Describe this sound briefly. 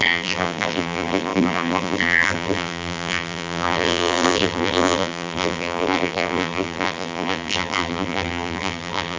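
Close-up eating sounds of two people slurping and chewing Samyang fire noodles.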